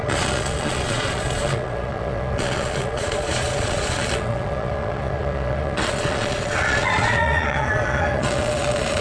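Stick (arc) welding: short bursts of crackling from the electrode arc, a second or two each, as steel matting is tack-welded to square bar. A drawn-out animal call sounds over the arc about six and a half seconds in.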